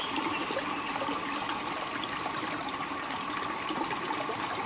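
Steady outdoor hiss with a faint steady hum, and about two seconds in a bird's quick run of about five high chirps, each sliding down in pitch.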